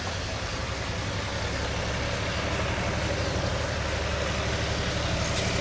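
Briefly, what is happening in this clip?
Locomotive on the move: a deep, steady engine hum that grows slowly louder as the train draws closer, with faint repeated ticks above it.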